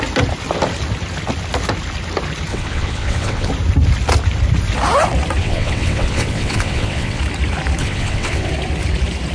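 City road traffic heard as a steady low rumble, with wind buffeting the phone microphone and scattered knocks. A short rising squeal comes about five seconds in, and the sound cuts off abruptly near the end.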